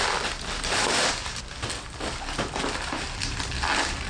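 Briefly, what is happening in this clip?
Plastic bubble wrap and a plastic courier mailer bag crinkling and rustling as a parcel is handled and opened by hand, with irregular crackles.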